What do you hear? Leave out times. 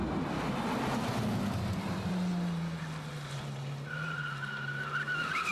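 Ferrari 458 Italia's flat-plane V8 through an exhaust the owner doesn't take for stock. It revs high, falls away to low revs while the car slows and turns.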